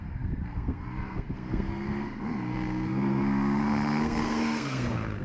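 KTM 530 EXC-R dirt bike's single-cylinder four-stroke engine accelerating hard toward and past, getting louder as it nears. Its pitch climbs steadily, with a brief dip at a gear change about two seconds in.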